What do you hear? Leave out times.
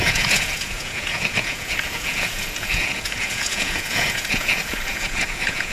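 Mountain bike rolling over a dirt trail.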